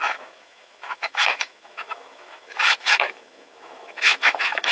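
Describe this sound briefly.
Light handling sounds on a plywood workbench: scattered short scratches, taps and clicks of a pencil against a ruler, plywood pieces being picked up and set down, and masking tape being pulled and torn off.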